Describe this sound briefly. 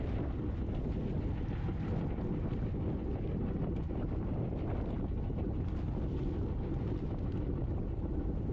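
Fishing boat under way at sea: its engine running steadily, with wind buffeting the microphone and water rushing past.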